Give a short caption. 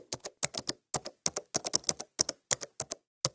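Typing on a laptop keyboard.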